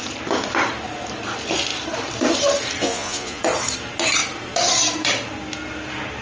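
Slotted metal spoon scraping and clinking against a steel bowl and pot as soaked basmati rice is pushed out into boiling water: a run of sharp clinks and scrapes over about five seconds.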